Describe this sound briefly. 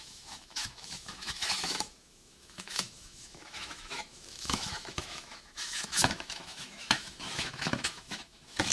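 Cardboard Happy Meal packaging and paper handled up close: tearing, rustling and crinkling in irregular bursts, with occasional sharp snaps.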